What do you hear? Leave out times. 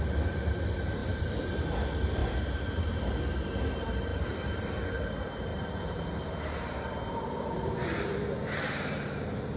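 Fukuoka City Subway 1000N series train running into the platform and slowing to a stop: a low rumble from the wheels with a steady high whine over it.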